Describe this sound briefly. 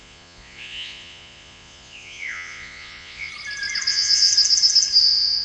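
Songbirds singing: repeated short falling whistled phrases throughout.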